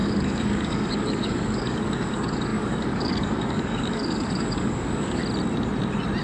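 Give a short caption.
Wetland ambience: a steady background rush with scattered short, high bird chirps and a few waterfowl calls, quacking and honking.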